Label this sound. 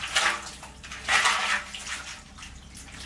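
water splashing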